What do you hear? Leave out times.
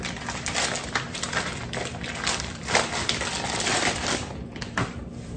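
Plastic bacon packaging crinkling and rustling as the strips are pulled out of it by hand, with many small crackles.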